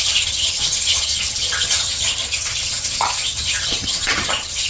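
Ground spices frying in hot oil in a cooking pot, a steady sizzling hiss, with a couple of sharp clicks a little past three and four seconds in.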